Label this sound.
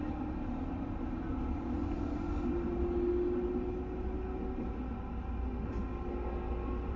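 electric train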